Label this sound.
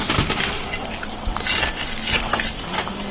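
cat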